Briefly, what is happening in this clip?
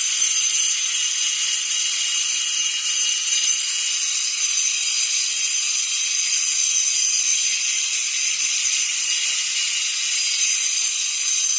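Handheld power tool carving into a stone boulder: a steady high-pitched whine over a hiss, running without a pause.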